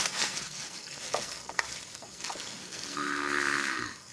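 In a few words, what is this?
cow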